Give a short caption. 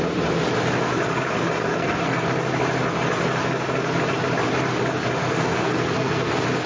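2009 Corvette C6 Z06's 7.0-litre LS7 V8, built with a 238/255 camshaft, Stage 2 heads, Pfadt headers and a full B&B exhaust, idling steadily.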